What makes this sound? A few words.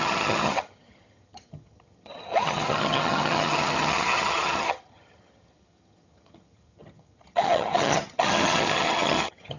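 drill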